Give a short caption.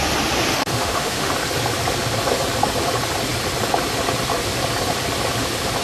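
Small rocky stream trickling over stones.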